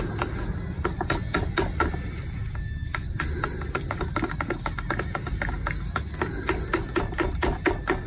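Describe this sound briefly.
Paint being stirred in a cup as it is thinned.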